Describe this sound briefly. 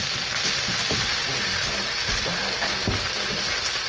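Sautéed rice with mixed vegetables and scrambled egg sizzling steadily in a frying pan, its burner just switched off, with a few light clicks.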